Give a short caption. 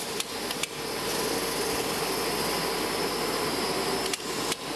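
Industrial robot's end effector working on an aircraft fuselage panel.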